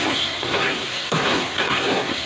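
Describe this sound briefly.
Spice paste (masala) sizzling in oil in a black kadai, stirred and scraped around the pan with a steel spatula, giving a steady frying hiss broken by irregular scrapes and taps. The masala is fried to the stage where the oil has separated from it.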